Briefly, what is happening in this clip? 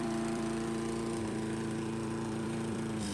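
Push mower's small single-cylinder engine running steadily at high speed with the throttle clamped at about 3600 rpm, now firing well on a good ignition coil.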